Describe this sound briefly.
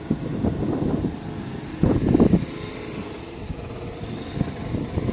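A motor scooter's engine running as it passes along the street.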